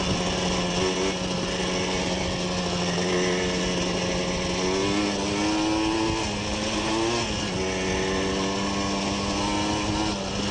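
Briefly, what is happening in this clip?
Year-2000 Yamaha Blaster's 200cc single-cylinder two-stroke engine, fitted with a Doma Racing full exhaust, running under way at fairly steady revs.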